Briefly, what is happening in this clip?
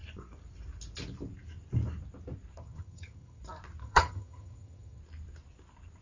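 A person chewing and slurping instant fried noodles, faintly. Scattered short clicks break through.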